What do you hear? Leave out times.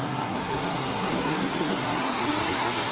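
Pulling tractor's engine running hard and loud.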